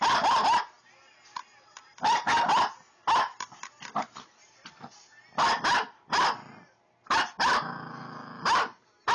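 Shih Tzu barking repeatedly in short, sharp barks, often two or three close together, defensively at a hair flat iron held near it.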